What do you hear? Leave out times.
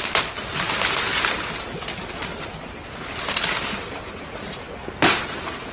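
Footsteps and rustling of tall grass and dry leaves as a person pushes through dense undergrowth, in irregular bursts.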